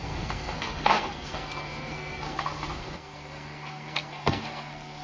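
A motor running steadily, a low even hum, with two short knocks, about one and four and a half seconds in.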